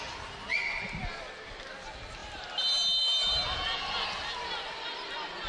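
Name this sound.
referee whistle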